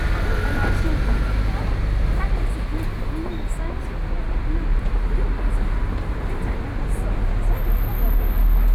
Madang Road, Shanghai - soundwalk
Walking in the noisy street, Then enter the old community inside, Pedestrians, Traffic Sound, Binaural recording, Zoom H6+ Soundman OKM II ( SoundMap20131126- 33)
Shanghai, China, 26 November 2013